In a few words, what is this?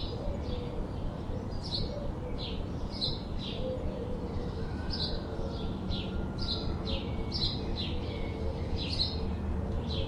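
spatula scraping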